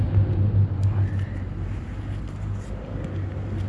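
A steady low engine-like hum, loudest in the first second and then easing off, with a few faint clicks of hands working a test plug into the end of a PVC pipe.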